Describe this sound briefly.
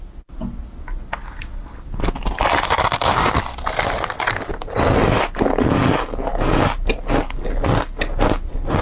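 Biting and chewing a block of refrozen powdery ice coated in matcha powder.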